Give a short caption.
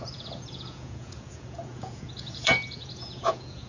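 Scattered small clicks and knocks of miniature utensils and ingredients being picked up and set down on a metal table and wooden board.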